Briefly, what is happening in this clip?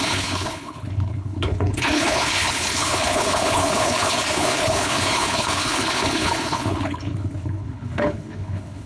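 Commercial flushometer-valve toilet, a 1970s–80s Kohler bowl, flushing a load of toilet paper and paper towel.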